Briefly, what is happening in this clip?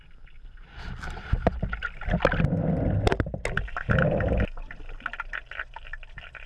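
Pool water sloshing and gurgling around a camera as it goes in and out of the water and moves underwater, with frequent knocks and clicks of handling and a few louder rushes of churned water.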